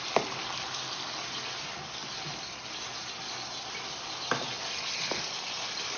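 Vegetables frying in a pan, a steady sizzling hiss, with a few sharp clicks, the loudest about half a second in and two fainter ones a little past the middle.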